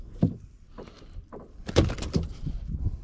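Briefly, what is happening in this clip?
Irregular knocks and bumps on a fishing kayak as gear and hands move about aboard, over a low rumble.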